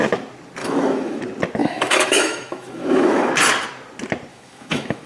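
A small stainless-steel saucepan handled on a wooden cutting board: several sharp knocks and clinks, with two longer stretches of scraping and handling noise, about a second in and again about three seconds in.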